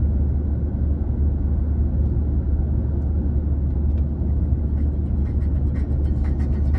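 Steady low drone of road and engine noise inside an Audi A3's cabin cruising at motorway speed.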